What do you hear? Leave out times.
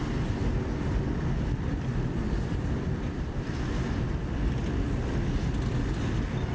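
Komatsu PC75UU mini excavator's diesel engine running steadily as it digs a trench.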